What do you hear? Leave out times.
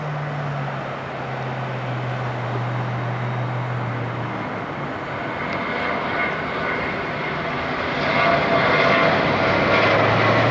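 McDonnell Douglas MD-90-30 airliner's two rear-mounted IAE V2500 turbofan engines at takeoff power.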